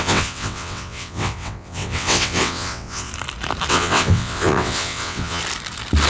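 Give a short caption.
Plastic courier mailer bag crinkling and rustling as it is handled and torn open.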